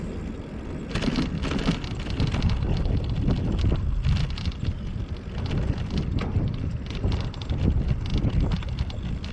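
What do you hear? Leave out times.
A bicycle ridden along city streets, heard from close to the bike: wind buffeting the microphone over a low tyre-and-road rumble, with frequent small clicks and rattles from the bike over the road surface.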